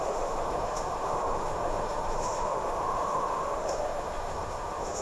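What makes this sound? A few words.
outdoor ambience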